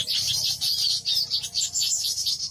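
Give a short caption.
Bird-lure recording of many small birds calling together: a dense, continuous mass of high-pitched chirps and rapid trills, with a few fainter, lower notes scattered through it.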